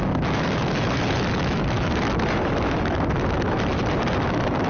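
Steady rush of heavy rain and wind, with the wind buffeting the microphone.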